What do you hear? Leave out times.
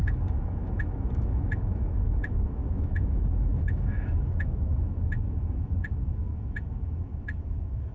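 Cabin of a Tesla electric car in motion: a steady low rumble of tyre and road noise, with no engine sound. Over it.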